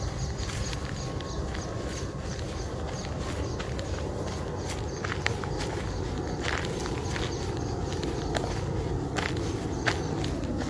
Sound effects > Human sounds and actions
Walking outside 01
I took a walk in an empty park along a thin trail.
crunch, feet, foley, foot, footstep, foot-steps, footsteps, gravel, outside, step, steps, walk, walking